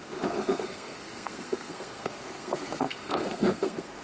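Light scattered clicks and taps of a small plastic Transformers Scoop toy in its wheel-loader vehicle mode being handled and adjusted, with a few sharper clicks a little past three seconds in.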